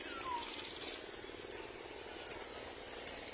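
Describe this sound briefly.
Sooty-headed bulbul nestlings begging.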